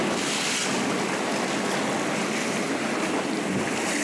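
Steady rush of boat engines and water at speed, with wind buffeting the microphone in gusts, the strongest about half a second in and again near the end.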